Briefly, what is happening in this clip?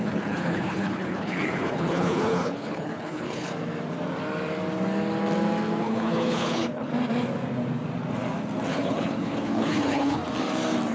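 A pack of V6 enduro race cars lapping a short oval track, many engines overlapping and rising and falling in pitch as the cars accelerate and lift through the turns.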